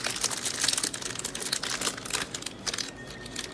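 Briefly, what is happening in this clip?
Crinkly foil wrapping and a thin black plastic bag from a Funko mystery mini blind box being crumpled and torn open by hand.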